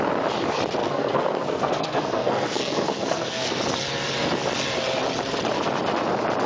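Quad bike engine running nearby under heavy wind buffeting on the microphone; the engine's drone comes through more clearly from about three seconds in.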